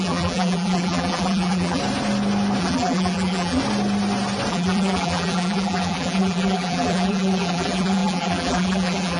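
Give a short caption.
Rice husk grinding machine running under load.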